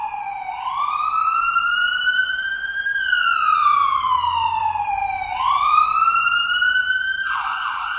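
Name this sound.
siren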